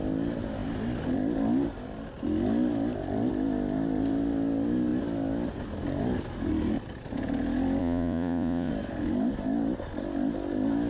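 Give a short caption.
Dirt bike engine close to the microphone, revving up and down over and over as the throttle is opened and closed on a rough trail.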